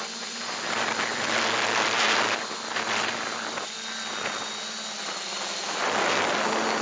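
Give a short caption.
Hexacopter's brushless motors and propellers whirring in flight, with a steady high whine over the rotor noise.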